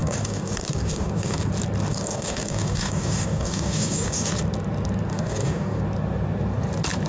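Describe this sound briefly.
Wrapping on newly bought books crinkling and tearing as it is handled and pulled off.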